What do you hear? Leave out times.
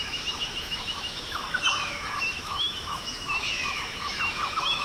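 Small wild birds chirping and whistling: quick runs of short repeated notes and sliding whistles, faint, over a light outdoor hiss.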